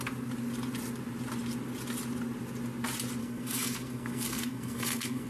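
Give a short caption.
A steady machine hum from kitchen equipment, under repeated crinkling and scraping of a thin aluminium foil pan as cooked bacon pieces are tipped and scraped out of it.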